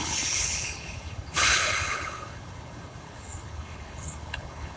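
Two soft breaths close to the microphone, each under a second long, in the first half; the jigsaw is not running. Later come two faint, short, high chirps.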